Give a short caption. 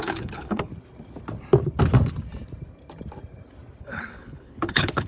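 Stainless-steel fittings and fibreglass locker lids being handled in a boat's cockpit lockers.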